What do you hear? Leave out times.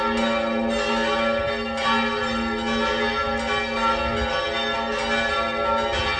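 Church tower bells pealing, with continuous, closely overlapping strikes, rung at the consecration of the Mass.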